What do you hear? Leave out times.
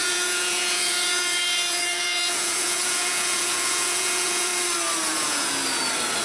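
Table-mounted wood router running at full speed with a high steady whine, cutting a profile along a board's edge; the pitch sags slightly while the bit is in the wood.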